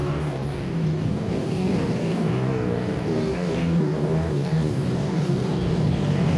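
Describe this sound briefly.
Motocross dirt bike engines running hard on a dirt track, their pitch rising and falling steadily as the riders rev up and back off.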